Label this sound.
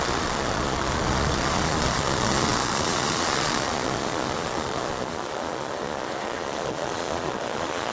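ocean waves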